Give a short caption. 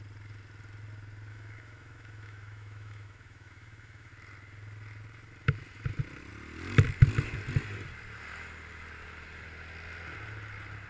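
Dirt bike engine running steadily at low trail speed.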